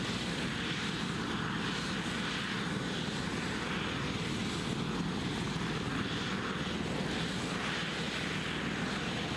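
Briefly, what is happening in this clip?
Airbus H145 police helicopter running on the ground with its turbines and main rotor turning, giving a steady, unchanging turbine whine and rotor noise.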